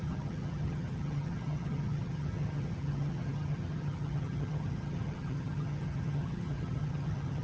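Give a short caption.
Steady flight-deck noise of an Airbus A320 on final approach: a low, even rumble of airflow and engines, with a faint steady whine above it.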